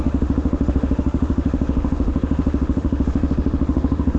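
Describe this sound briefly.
2016 Suzuki DRZ400SM's single-cylinder four-stroke engine running at low speed while riding, a steady pulsing note.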